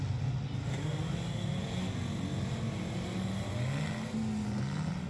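Several banger racing cars' engines revving at once, their pitches rising and falling over one another.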